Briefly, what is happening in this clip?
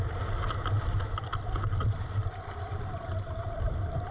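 Stand-up paddleboard on open water: paddle blades dipping and pulling through the water and small waves splashing against the board, over a steady low rumble of wind on the microphone.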